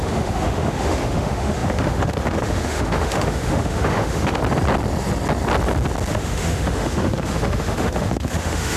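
Wind rushing over the microphone of a phone carried on a moving motorbike: a loud, steady low rumble with riding noise under it, growing a little louder near the end.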